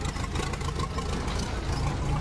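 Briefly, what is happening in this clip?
Old tractor engine running with a heavy, steady low rumble as it pulls a loaded trailer away.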